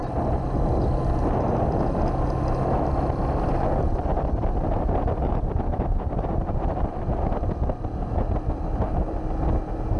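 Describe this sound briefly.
Keeway RKS 150's single-cylinder engine running at a steady cruising pace while riding, with wind rushing over the microphone.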